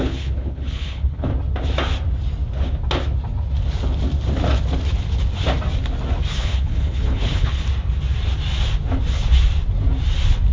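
Sheet-metal stovepipe sections scraping against each other in repeated short rasps as they are twisted and pushed together at the top of the pipe.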